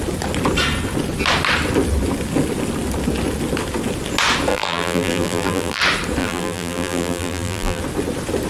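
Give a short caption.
Steady rain with a low rumble, mixed with a wood fire crackling.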